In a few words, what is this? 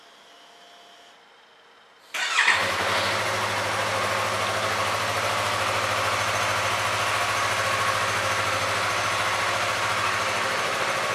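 motorcycle engine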